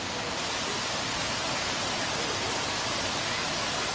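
Somersby Falls, a waterfall cascading over tiers of rock ledges: a loud, steady rush of falling water.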